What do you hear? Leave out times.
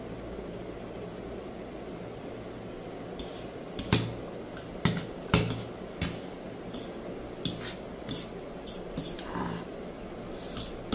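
Metal fork and spoon clinking and scraping against a plastic plate while eating ramen noodles.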